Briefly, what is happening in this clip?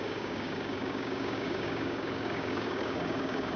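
Vintage tractor engines running steadily at low revs as a line of tractors drives slowly past.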